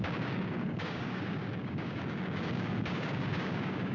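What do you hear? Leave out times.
Massed artillery barrage.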